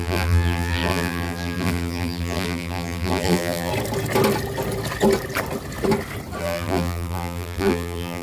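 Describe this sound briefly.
Hand pump being worked: repeated metallic clanks of the handle strokes over water pouring from the spout into a steel bucket.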